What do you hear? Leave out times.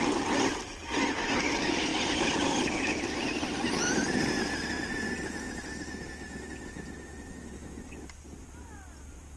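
Brushed 14-turn electric motor of a 2WD Traxxas Stampede RC truck on a 3S battery, whining up and down in pitch as the truck speeds up and slows across grass and gravel.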